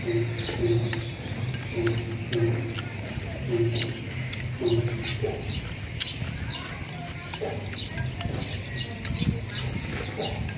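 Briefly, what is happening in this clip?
Birds and insects chirping steadily in the background, with soft clicks of chopsticks against a bowl and chewing as noodles are eaten.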